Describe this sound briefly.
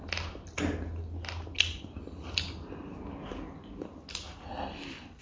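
A man chewing a mouthful of pljeskavica (grilled minced-meat patty) in a bread bun, with irregular wet mouth clicks and soft crunches of the crust.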